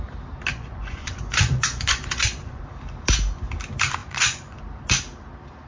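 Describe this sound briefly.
A 9mm Glock pistol being reassembled by hand: a dozen or so sharp metallic clicks and snaps of the slide and parts going together, some coming in quick clusters of two or three.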